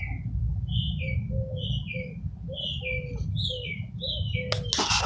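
A bird singing, repeating a short downward-slurred chirp about once a second. About four and a half seconds in comes a brief loud clatter.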